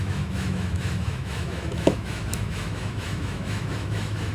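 Small flat-blade screwdriver turning a tiny screw in a Dunhill Rollagas lighter's metal body: faint, fast, even scraping strokes, with a sharp click about two seconds in.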